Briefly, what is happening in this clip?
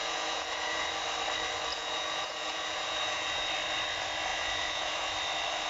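Electric hand mixer running faintly at a steady speed, its beaters whisking eggs and sugar.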